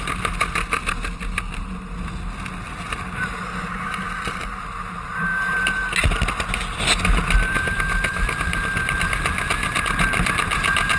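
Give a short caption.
Parachute fabric flapping rapidly in the airflow under an open canopy, with wind on the microphone.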